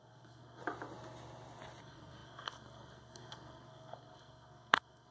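Handling noise from a phone camera being moved: a few faint clicks and light knocks over quiet room tone, with the sharpest click about four and a half seconds in.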